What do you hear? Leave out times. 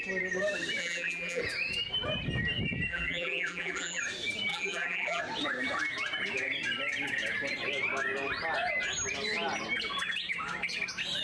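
White-rumped shama (murai batu) singing without a break in a fast, varied stream of whistled and chattering phrases.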